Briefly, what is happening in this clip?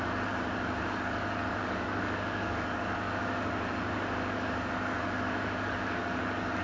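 Marine diesel machinery running steadily: a loud, unbroken drone with a deep hum and several constant tones above it.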